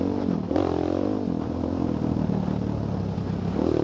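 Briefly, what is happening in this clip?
ATV engine heard close up from the rider's seat, revving up and easing off again and again as the throttle is worked, with the machine rattling over the bumps of a dirt trail.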